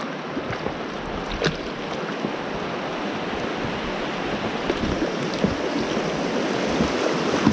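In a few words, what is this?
river rapids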